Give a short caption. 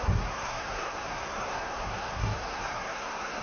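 Fine-tip ink pen drawing short strokes on a paper Zentangle tile, a faint scratching over a steady hiss, with soft irregular knocks of the hand on the tile and table.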